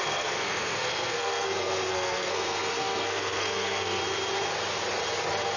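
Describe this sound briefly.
Bagless upright vacuum cleaner running steadily at full power as it is pushed back and forth, with an even whooshing motor-and-airflow noise.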